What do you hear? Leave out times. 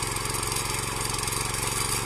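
The small engine of a mini power tiller runs steadily under load as its rotary tines work the soil, growing gradually louder as the machine comes closer.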